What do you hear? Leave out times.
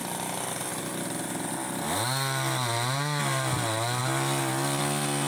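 Chainsaw cutting into the base of a tree trunk, its pitch repeatedly dipping under load and rising again as the chain bites.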